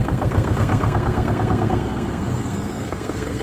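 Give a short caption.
A few sharp clicks and knocks.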